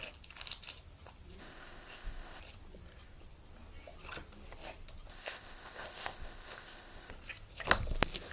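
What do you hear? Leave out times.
Hands squishing and stretching a large mass of glitter slime: irregular sticky crackles and pops.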